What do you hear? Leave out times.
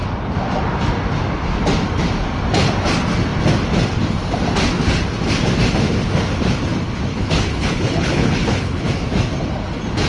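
New York City subway train running over the Williamsburg Bridge tracks.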